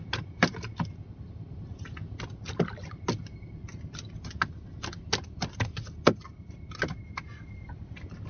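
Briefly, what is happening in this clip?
Irregular small clicks and knocks of a handline and gear being handled in a small wooden boat, some in quick clusters, over a steady low rumble.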